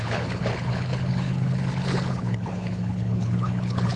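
Water splashing and sloshing around people swimming, over a steady low hum.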